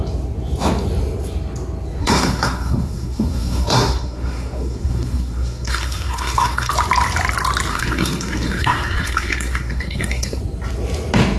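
Thick first coconut milk dripping and trickling into a glass bowl as grated coconut is squeezed by hand. A few sharp splashes, the loudest about two and three and a half seconds in, then a longer spell of trickling in the middle.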